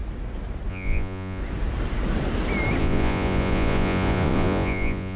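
A shorebird's short whistled call, three times about two seconds apart, over a wave washing in that swells and fades near the end.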